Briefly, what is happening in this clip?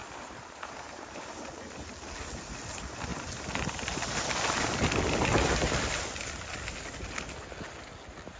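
Wind rushing over the microphone and skis scraping on snow during a downhill ski run.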